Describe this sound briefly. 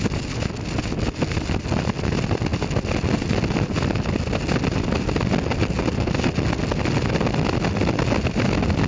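Caterham race car's engine running hard at speed, heard from the car's onboard camera with wind rushing over the microphone, growing slightly louder along the straight.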